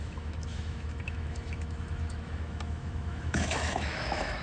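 Thin stream of used engine oil trickling into a plastic jug over a steady low hum. From a little past halfway, a burst of rustling handling noise.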